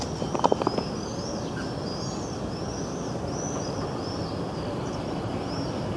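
A small songbird singing a run of short, high, arching notes, about two a second, over a steady low outdoor background hum. A few short knocks sound about half a second in.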